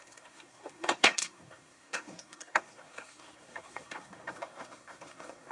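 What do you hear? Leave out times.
Irregular light clicks, taps and rustles from hands handling electrical wiring and small plastic fittings.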